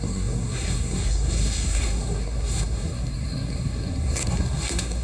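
Insects chirring in steady thin high tones over a low outdoor rumble, with two sharp clicks near the end.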